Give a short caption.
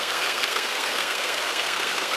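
Small waterfall splashing down a mossy bank: a steady, even hiss of falling water.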